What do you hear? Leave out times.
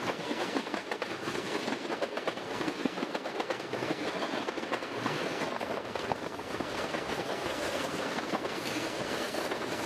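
Loaded freight cars (tank cars and covered hoppers) of a passing manifest train rolling by close at speed. The steel wheels on the rail make a steady, loud run of noise full of rapid clicking.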